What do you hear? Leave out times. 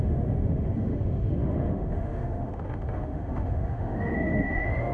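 Loud, steady wind rush buffeting the camera's microphone during a tandem paraglider flight. Short high whistle-like tones come and go a few times.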